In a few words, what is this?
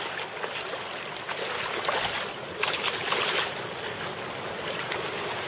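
waves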